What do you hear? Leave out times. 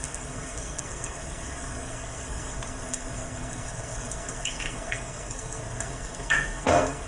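Minced meat and chilli paste frying gently in oil in a wok, a low steady sizzle.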